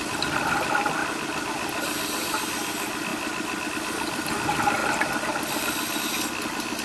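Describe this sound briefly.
Underwater sound of a scuba diver breathing through a regulator.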